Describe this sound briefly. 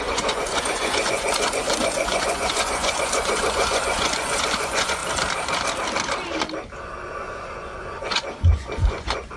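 Small battery-powered toy train's electric motor and gears running with a fast, steady whirring rattle.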